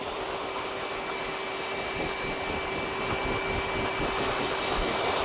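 Dog groomer's force dryer running, its electric fan motor driving a hard stream of air out of the hose into a puppy's coat: a steady rush of air with a constant motor tone, getting a little louder toward the end.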